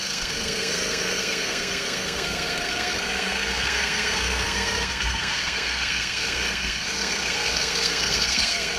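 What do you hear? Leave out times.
Racing kart's petrol engine (Sodi RT8, single-cylinder four-stroke) heard onboard at racing speed, its pitch rising slowly along each straight and dropping into the corners several times over. Other karts' engines run close by.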